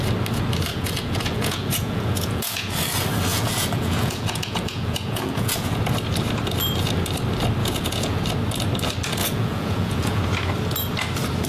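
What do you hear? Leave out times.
A small Phillips screwdriver backing out the metal hinge screws of a Dell Inspiron 17 7778 laptop. Many small metallic clicks and rattles come from the screws, the steel hinges and the laptop's parts being handled.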